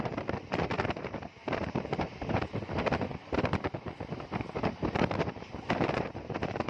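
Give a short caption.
Wind buffeting the phone's microphone at the open window of a moving train, a rough, irregular crackling rush with constant gusty pops and no steady rhythm.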